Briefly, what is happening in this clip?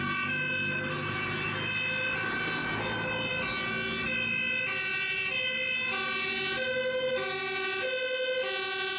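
Two-tone siren of a Dutch emergency vehicle, switching steadily between a high and a low note as the vehicle approaches and passes.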